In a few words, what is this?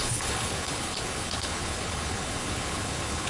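rustling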